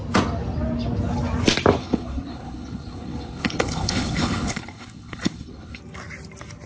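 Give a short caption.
Hammer blows on a wooden block.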